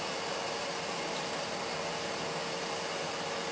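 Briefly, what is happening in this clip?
Steady, loud whooshing machine noise with a constant hum, unchanging throughout.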